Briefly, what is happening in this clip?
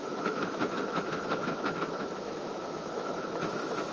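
A 5-inch gauge live-steam model locomotive hissing steam steadily, with stretches of rapid, even beats that come and go.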